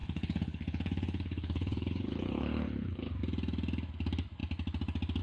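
Motorcycle engine running at low revs with a rapid, even firing pulse as the bike crawls through deep mud, its note dipping briefly about two-thirds of the way through.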